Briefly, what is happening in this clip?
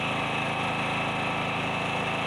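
A small engine or motor running steadily.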